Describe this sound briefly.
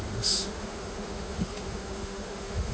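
Honeybees buzzing around an opened hive, a steady hum from many bees at once.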